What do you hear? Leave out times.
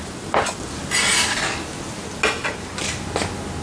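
Chinese cleaver on a wooden cutting board. A scraping clatter as chopped celery is swept off the board.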